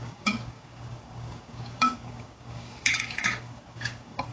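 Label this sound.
plastic bottle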